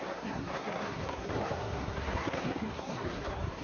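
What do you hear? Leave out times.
Wind buffeting the microphone: a loud, uneven rushing noise.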